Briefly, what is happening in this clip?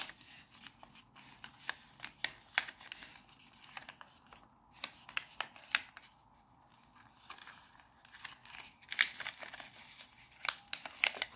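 A sheet of origami paper being folded and creased by hand: crisp crinkling and rustling with sharp little crackles, coming in irregular runs with short pauses between them.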